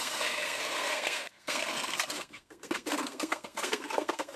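Hand-cranked ice auger drilling into pond ice: its blades shave and grind through the ice with a loud, continuous rasping crunch. It breaks off briefly about one and a half seconds in, then goes on in uneven strokes as the crank turns.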